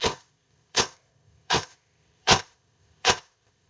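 Airsoft electric AK rifle (AEG) firing single shots on semi-auto: six sharp shots, evenly spaced about three-quarters of a second apart.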